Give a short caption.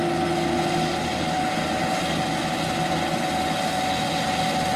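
Diesel engines of a Gleaner S78 combine harvesting wheat and a Challenger MT755C track tractor pulling a grain cart alongside it, running steadily under load.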